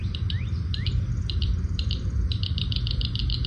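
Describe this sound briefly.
Insects calling in a fast pulsing buzz.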